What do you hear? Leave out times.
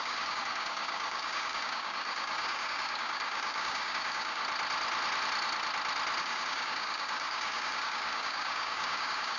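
Starboard main diesel engine of a Gulfstar 49 motor yacht firing up in its engine room.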